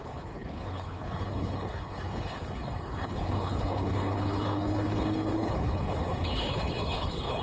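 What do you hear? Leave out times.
Motorcycle running along a road with wind rushing over the microphone.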